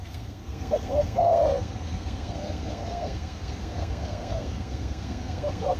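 Spotted dove cooing: two short notes and a long loud coo, then several softer drawn-out coos, with the loud phrase coming again near the end.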